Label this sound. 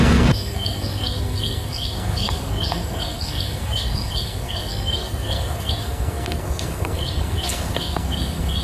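animal call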